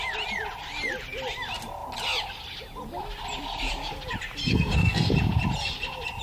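Wild birds chirping and calling over a steady hum, with a louder low rumbling burst about four and a half seconds in and another shortly before the end.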